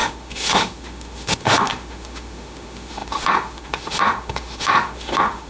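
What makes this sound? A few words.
knife chopping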